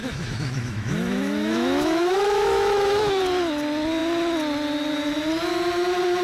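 Six-inch FPV quadcopter (ImpulseRC Apex, BrotherHobby 2806.5 1700Kv brushless motors, HQProp Ethix K2 props) whining in flight, its pitch following the throttle. The whine drops low about half a second in, climbs over the next two seconds, dips slightly and then settles into a steady higher whine.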